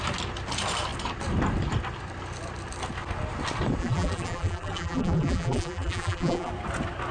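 Steel tie-down chains rattling and clanking as they are handled and hooked onto a helicopter's wheel, with several louder clanks, over a steady low rumble.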